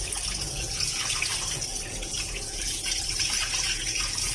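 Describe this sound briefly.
Kitchen tap running, its stream splashing over a hand and into a stainless steel sink.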